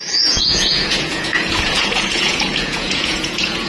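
A quick run of short, high bird chirps at the start, cut off by a brief dropout, then a steady hiss with scattered faint clicks and chirps.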